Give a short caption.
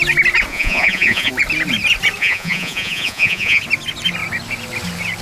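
A flock of Cornish Cross broiler chicks, about three weeks old, peeping.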